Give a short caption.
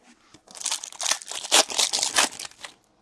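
A cardboard trading-card retail box torn open and its foil packs handled and ripped open: several bursts of tearing and crinkling with pauses between.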